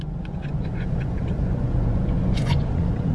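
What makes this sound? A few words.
handling noise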